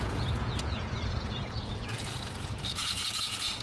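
A small hard hand-held object rattling and scraping as it is handled and shaken, in two short spells in the second half.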